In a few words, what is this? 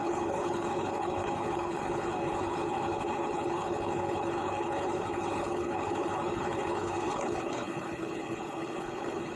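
backhoe engine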